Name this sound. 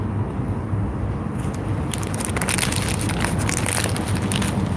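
food wrapper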